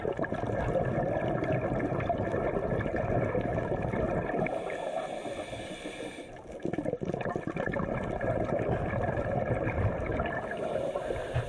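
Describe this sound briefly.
Underwater noise picked up by a GoPro in its waterproof housing: a steady low rushing of water against the housing.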